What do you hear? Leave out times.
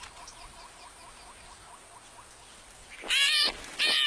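Short animal calls over a faint outdoor background.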